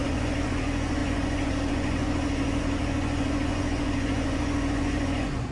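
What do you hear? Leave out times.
John Deere 1025R compact tractor's three-cylinder diesel engine idling steadily.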